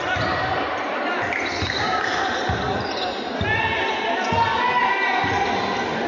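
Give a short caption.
Basketball being dribbled on a hardwood gym floor, a string of low thumps.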